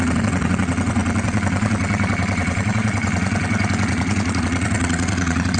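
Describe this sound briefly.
Yamaha XV535 Virago's air-cooled V-twin engine idling steadily.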